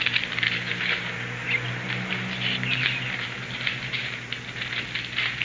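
Paper letter being handled: faint, irregular crackling rustles over a low steady hum.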